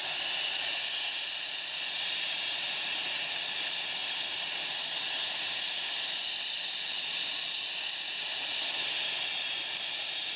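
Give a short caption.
Eurocopter EC 135 twin-turbine helicopter running on the pad with its rotor turning: a steady turbine whine with rotor noise.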